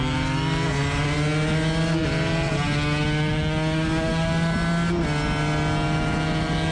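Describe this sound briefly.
2003 Aprilia MX125's single-cylinder two-stroke engine heard from on board while riding. It is loud throughout.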